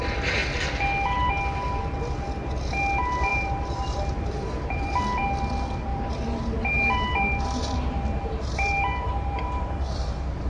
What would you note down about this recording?
Crane and work noises at floating dock, Dunkerque, France - MOTU traveller Mk3, Rode NT-2A